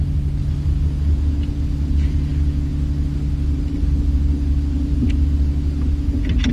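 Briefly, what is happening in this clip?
Steady low hum of a small electric motor on a bass boat.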